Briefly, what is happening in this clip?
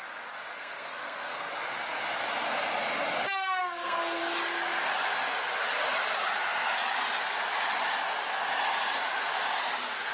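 A passing InterCity train hauled by an EP07 electric locomotive.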